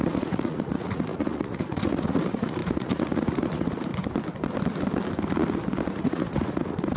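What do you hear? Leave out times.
Fireworks barrage from a ground-fired multi-shot battery: a rapid, unbroken string of launch thumps and aerial bursts, with no pauses.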